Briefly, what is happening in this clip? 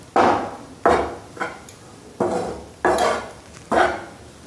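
Steel slotted spoon scraping and clinking against a frying pan as it stirs whole-wheat flour roasting in ghee.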